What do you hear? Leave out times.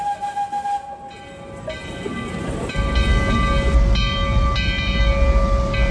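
Steam whistle of the 1882 Baldwin narrow-gauge locomotive blowing long, steady blasts.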